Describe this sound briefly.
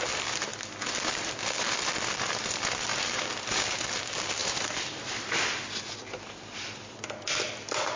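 Plastic bread bag crinkling and rustling as it is handled.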